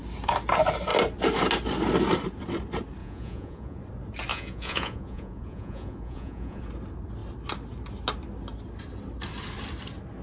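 3D-printed plastic parts handled and set down on a workbench: a dense run of clicks and knocks in the first two seconds or so, then scattered single clicks and a brief rustle near the end.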